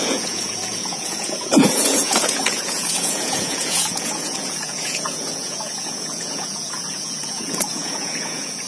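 Water at the canal edge: one sharp splash about one and a half seconds in, the loudest moment, then faint trickling and rustling, with a small click near the end. A thin steady high whine runs underneath.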